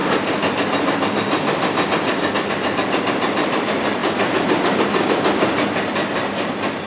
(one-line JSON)
{"title": "Ave, New York, NY, USA - Loud construction site on 5th Ave", "date": "2022-04-05 11:20:00", "description": "Loud construction site on 5th Avenue.", "latitude": "40.75", "longitude": "-73.98", "altitude": "26", "timezone": "America/New_York"}